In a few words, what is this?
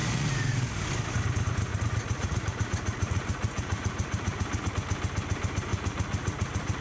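motorcycle engine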